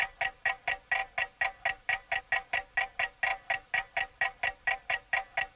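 Steady clock-like ticking, about four evenly spaced pitched ticks a second, from a background soundtrack rather than the pencil.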